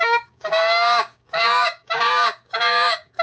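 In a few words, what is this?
goose call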